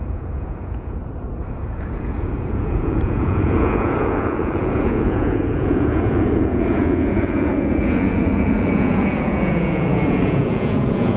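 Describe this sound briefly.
Airbus A330-200 twin-jet climbing out after takeoff, its General Electric CF6 turbofans at climb power.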